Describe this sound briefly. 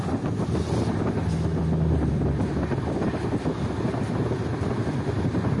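Steady, loud rush of an Indian Railways express running at speed, heard from inside a coach through a barred window: wheels on the rails and wind, with another express's LHB coaches passing close alongside on the next track.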